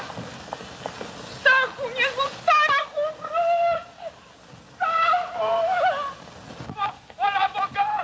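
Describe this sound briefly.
A troop of cavalry horses riding off: a steady rushing noise of hooves on a dirt track.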